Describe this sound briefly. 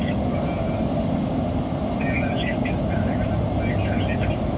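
Steady vehicle cabin noise: a constant low rumble and hiss that does not change in pitch. A faint voice talks through a phone held at the ear.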